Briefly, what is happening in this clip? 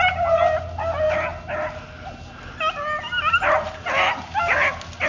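A pack of beagles baying on a cottontail's trail, several dogs' calls overlapping with no break. This is hounds in full cry, running a rabbit.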